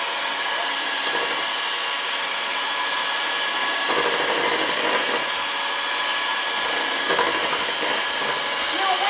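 Electric hand mixer running steadily, a motor whine with its beaters whipping heavy cream, condensed milk and strawberry syrup in a plastic bowl.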